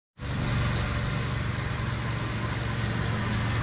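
Tormach 1100MX CNC mill milling a half-inch 304 stainless steel plate with an end mill, a steady machine hum with a dense hiss of cutting above it, starting abruptly just after the start. The cut is deliberately run on a light feed to spare the cutter.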